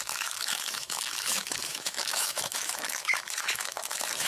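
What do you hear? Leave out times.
Foil wrapper of a Panini Unparalleled trading-card pack being torn open and crumpled by hand.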